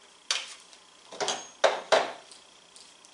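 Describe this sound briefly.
Metal sockets and hand tools clinking and clattering on a workbench while a Torx socket is picked off a socket rail.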